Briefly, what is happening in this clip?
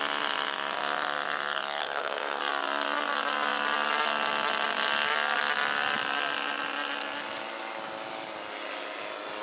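Small two-stroke petrol engines of radio-controlled scale model planes in flight, the engine note rising and falling as they manoeuvre.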